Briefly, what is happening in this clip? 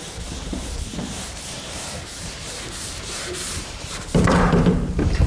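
A hand-held eraser rubbed back and forth across a chalkboard, wiping off chalk writing.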